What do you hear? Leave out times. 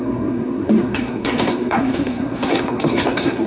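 Gift boxes and wrapping paper being handled.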